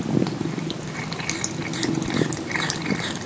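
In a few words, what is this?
cat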